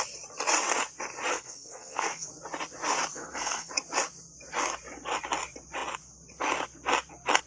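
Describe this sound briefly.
Refrozen ice coated in matcha powder being bitten and chewed.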